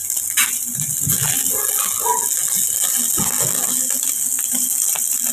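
Pork sizzling on a charcoal grill: a steady hiss with many small irregular crackles and pops as the fat cooks over the coals.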